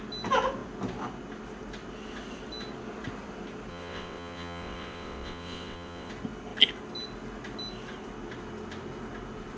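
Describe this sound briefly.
Konica Minolta bizhub C227 copier humming steadily, with short high beeps from its touchscreen panel as settings are pressed. A few sharp knocks stand out.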